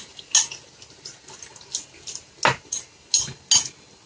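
Fried potato pieces in curd and green chutney being mixed in a bowl: irregular wet squelches and sharp clicks.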